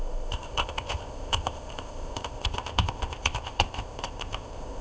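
Typing on a computer keyboard: an uneven run of key clicks.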